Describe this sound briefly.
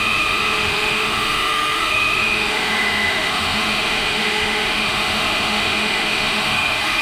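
Cockpit noise of an AV-8B Harrier II Plus in flight: the Pegasus turbofan's loud steady drone and rushing air.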